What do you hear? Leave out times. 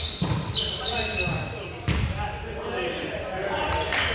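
Indoor basketball game echoing in a gym: the ball is dribbled and bounced on the court in repeated sharp thuds among unintelligible voices of players and onlookers.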